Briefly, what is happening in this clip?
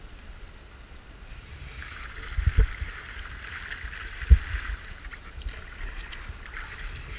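Kayak running a river rapid: steady rush and splash of moving water around the hull and the paddle strokes.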